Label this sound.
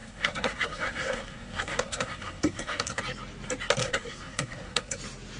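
knitting needles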